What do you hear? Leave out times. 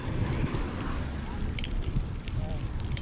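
Wind buffeting the microphone and the low rumble of a mountain bike's tyres rolling on a gravel road.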